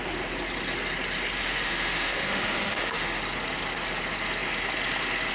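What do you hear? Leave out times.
Distant farm tractor engine running as it hauls a loaded trolley, under a steady high insect drone.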